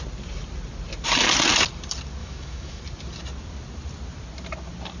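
A brief crinkle of a paper burger wrapper about one and a half seconds in, followed by a few faint ticks against a quiet background.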